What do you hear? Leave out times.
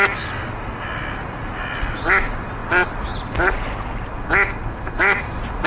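Mallard quacking.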